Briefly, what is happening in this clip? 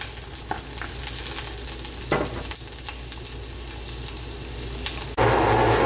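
Garlic cloves frying in hot ghee in a nonstick pan: a steady sizzle, with a few sharp clicks and scrapes of a spatula stirring them.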